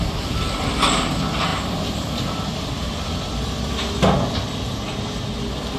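Diesel engines of wheel loaders running steadily during track work, with a couple of short knocks, the loudest about four seconds in.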